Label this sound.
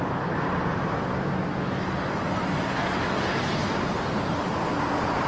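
traffic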